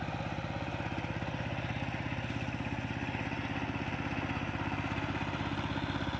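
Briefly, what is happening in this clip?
Two-wheel power tiller's single-cylinder diesel engine running steadily under load as it tills a flooded rice paddy.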